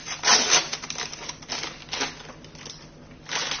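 A small paper packet of Savon de Marseille soap flakes being handled and opened by rubber-gloved hands: irregular crinkling and rustling of the paper, loudest about half a second in.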